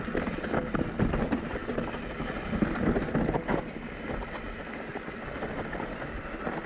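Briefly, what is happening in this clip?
Mountain bike riding down a dirt trail: steady tyre and wind noise on the microphone, with the bike's chain and frame rattling in quick clicks over bumps and louder surges on rough sections.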